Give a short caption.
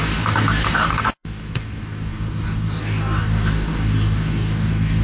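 Outdoor football match sound.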